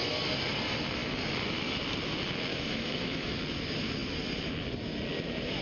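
Onboard riding noise from a 2012 Zero MX electric dirt bike moving at speed on a muddy track: a steady rush of wind, knobby tyres on dirt and the electric drivetrain, with no engine exhaust note.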